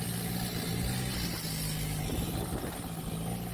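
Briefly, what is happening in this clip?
Boat engine running steadily while under way, its low drone shifting slightly in pitch now and then, over a constant hiss of wind and water.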